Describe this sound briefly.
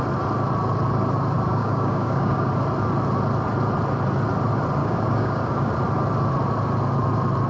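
Honda Super Cub C125's single-cylinder four-stroke engine running at a steady pace as the bike is ridden.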